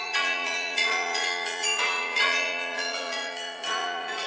Rue de la Maurienne, Dunkerque, France - Carillon de Dunkerque
Dunkerque (département du Nord)
Carillon - beffroi du Dunkerque
Maître carillonneur : Monsieur Alfred Lesecq
France métropolitaine, France, 27 June